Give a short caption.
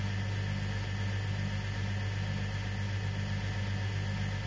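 Knife belt grinder running unloaded: its electric motor drives a 40-grit zirconia belt round the rollers from an aluminium drive wheel mounted directly on the motor shaft. A steady, even hum with a hiss over it.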